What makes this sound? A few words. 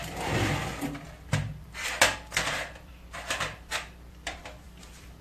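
plastic bag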